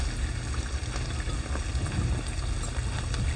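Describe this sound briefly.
Urad dal patties deep-frying in hot oil in a steel pan: a steady sizzle, with a few faint clicks.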